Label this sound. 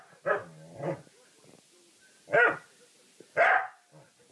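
dog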